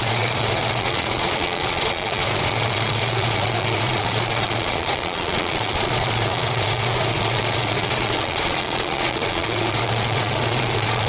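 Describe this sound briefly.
Steady hiss and mechanical background noise.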